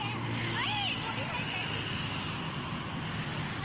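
Steady road traffic on a busy street, cars and motorbikes passing close by, with a brief voice in the first second.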